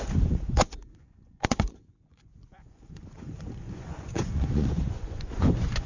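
Shotgun shots at a flying goose: one sharp report about half a second in, then two more in quick succession less than a second later.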